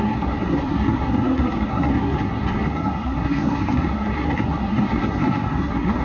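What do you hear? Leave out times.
Macintosh SE running during boot: a steady whir and hum from its fan and disk drive, with continuous drive chatter as the startup extensions load.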